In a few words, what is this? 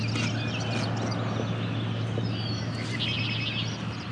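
bird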